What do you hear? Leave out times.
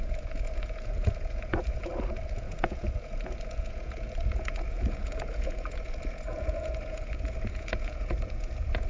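Underwater ambience picked up by a submerged camera: a low rumble of moving water with scattered clicks and crackles, over a faint steady hum.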